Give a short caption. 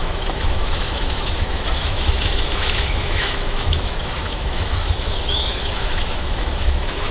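Tropical forest ambience: scattered short bird chirps and calls over a steady high whine and a low rumble.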